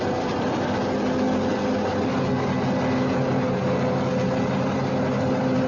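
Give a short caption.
New Holland FR500 self-propelled forage harvester chopping maize under load: a steady engine drone mixed with the rush of chopped crop blowing from the spout.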